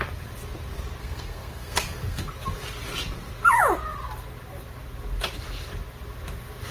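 A newborn puppy gives one short squeak that falls sharply in pitch, about three and a half seconds in, over a low steady hum. A few faint clicks are scattered around it.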